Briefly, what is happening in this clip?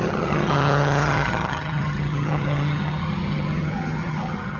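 A motor vehicle passing on the road.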